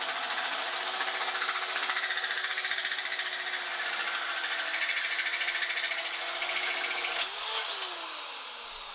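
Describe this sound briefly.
Corded electric drill driving a hole saw into a steel bumper support: a steady motor whine over the grinding of the saw teeth on the metal.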